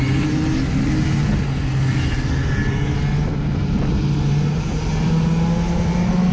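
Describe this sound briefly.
Racing go-karts running at race pace.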